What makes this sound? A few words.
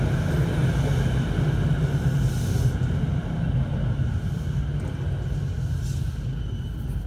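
train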